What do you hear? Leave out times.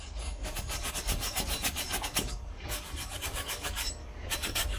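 Hand scrubbing of a vehicle's metal wheel hub face with a small hand-held abrasive, cleaning it before a new brake rotor goes on. Short bursts of rapid back-and-forth rasping strokes with brief pauses between them.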